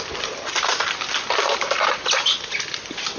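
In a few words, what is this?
palm fronds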